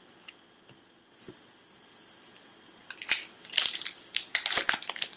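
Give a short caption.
Foil wrapper of a baseball card pack crinkling as it is torn open and pulled off the cards. A few faint clicks come first.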